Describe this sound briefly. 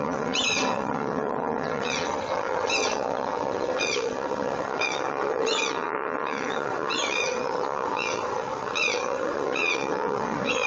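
Helicopter flying past at a distance.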